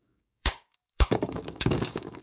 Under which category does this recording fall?
Sound effects > Objects / House appliances